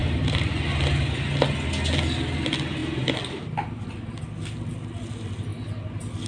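Raw basmati rice grains rustling, with sharp clicks of a steel spoon against a steel plate as the spoon is worked into the rice, over a steady low hum.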